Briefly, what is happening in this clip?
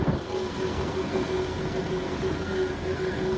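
HMT 5911 tractor's diesel engine running steadily under way, with a constant droning tone over wind and road noise.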